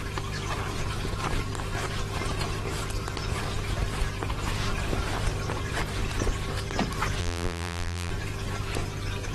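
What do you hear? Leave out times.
Circular knitting needles clicking softly and irregularly as stitches are worked in fluffy yarn, close to the microphone, over a steady low electrical hum.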